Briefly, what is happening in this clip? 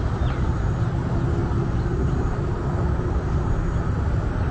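Steady low outdoor rumble with faint high bird chirps now and then.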